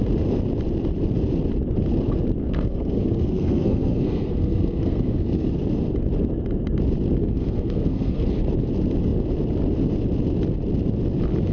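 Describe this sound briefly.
Steady rush of wind buffeting the microphone of a camera mounted on a hang glider's wing in gliding flight.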